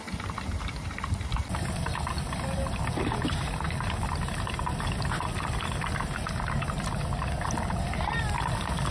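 Oysters deep-frying in hot oil in a pan, the oil sizzling with a steady dense crackle.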